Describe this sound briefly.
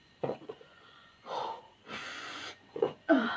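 A woman breathing sharply in and out through her mouth, wheezy gasps from the chili burn of extra-spicy Samyang noodles, between sips of milk.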